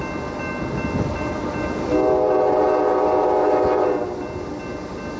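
CSX GE diesel locomotive leading an intermodal freight train approaches with a steady engine and rail rumble. About two seconds in it sounds its multi-note air horn in one blast of about two seconds.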